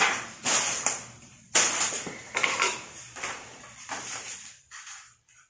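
Sheets of green craft paper rustling as they are handled, in short rustles about once a second that die away near the end.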